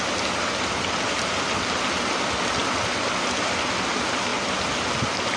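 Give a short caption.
Steady rain falling on a rice field: an even wash of drops that holds the same strength throughout.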